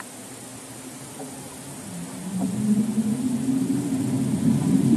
wires grown into a maple
this maple tree in Southern Estonia houses a frog and a hornet nest. metal cord tied around its trunk have now grown into its bark. contact mics on the cords deliver the evening wind and perhaps there are hints of the wasp nest action in the left ear...
recorded for WLD: world listening day 2011